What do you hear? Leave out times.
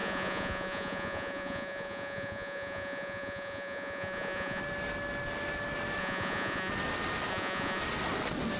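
Onboard audio of an RC model plane in flight: the motor and propeller whine steadily, with wind hissing over the camera's microphone.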